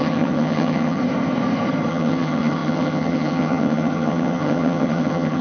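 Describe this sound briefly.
Oil burner running with a steady, loud rush of flame and air forced through its red-hot pipe, unbroken throughout.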